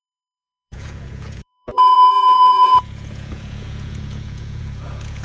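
A censor bleep: a loud, steady, pure beep about a second long, dubbed over a swear word a little over one and a half seconds in. Before it the sound drops out to dead silence; after it comes a steady low rumble of background noise.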